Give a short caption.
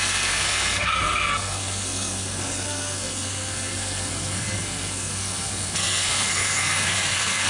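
A Taylor CNC capacitor-discharge stud welder cycling.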